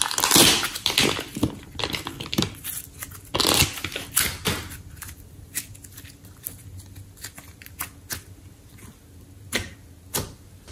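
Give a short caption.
Slime being squished and pressed between fingers, giving many short sticky clicks and pops.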